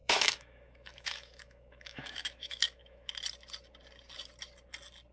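3D-printed plastic pieces of a large Rubik's cube mechanism clicking and clattering as they are handled, with one sharp clack about a third of a second in, then a run of small irregular clicks.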